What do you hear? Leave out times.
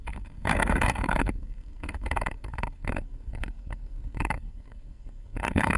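Car driving slowly.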